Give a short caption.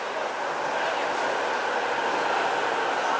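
Electric commuter train pulling into an underground station platform: a steady rush of wheels and motors with a faint whine, echoing off the station walls.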